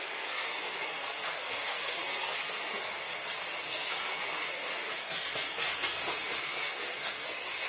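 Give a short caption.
Container freight train's wagons rolling past close by, wheels clattering over the rail joints.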